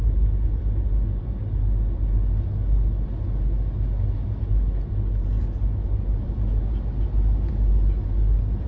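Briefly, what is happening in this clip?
Jeep driving slowly, a steady low rumble of engine and tyres heard from inside the cab, with a few faint ticks.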